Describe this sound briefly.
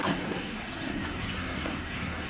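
A van's engine running low as it pulls up and stops.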